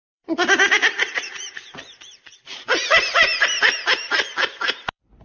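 Laughter: two bouts of rapid, high-pitched ha-ha-ha, the second starting about two and a half seconds in and louder, cut off sharply near the end.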